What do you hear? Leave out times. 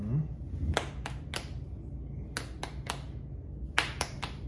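Three rounds of three sharp hand smacks, fists pounding into palms to count out rock, paper, scissors.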